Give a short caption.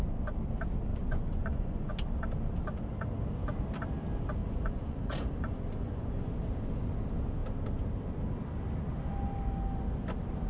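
Scania truck's diesel engine and road noise heard inside the cab, a steady low rumble.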